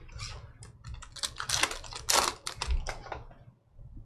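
Hands handling a pack of basketball trading cards: a quick run of dry clicks and rustles from cards and wrapper, busiest in the middle.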